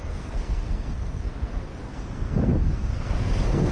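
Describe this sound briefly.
Wind buffeting the microphone with a loud low rumble, over small waves washing onto a pebble beach.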